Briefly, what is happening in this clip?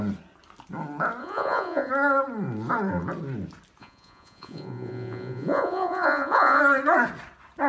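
German Shepherd dogs play-fighting, growling and whining in about five drawn-out bouts of wavering pitch, with short pauses between.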